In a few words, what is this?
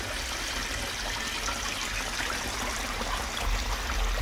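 trickling water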